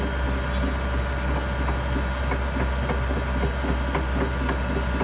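Komatsu PC100-5 excavator's diesel engine running steadily at idle, a constant low rumble.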